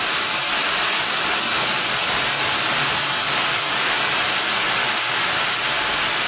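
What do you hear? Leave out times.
Steady, loud hiss of air blowing from cooling nozzles aimed at the rotating friction stir welding tool as it welds aluminium plate, with faint steady machine tones underneath.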